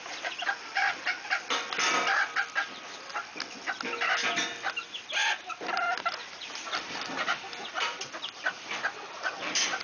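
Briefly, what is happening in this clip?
Domestic chickens clucking, hens among their newly hatched chicks, with many short calls and a few louder ones.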